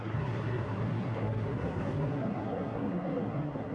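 Loud, steady noise with a low, even hum underneath, with no break or change.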